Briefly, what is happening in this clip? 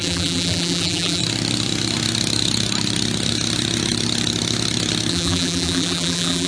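Garden pulling tractor's engine idling steadily, hitched to the sled before the pull.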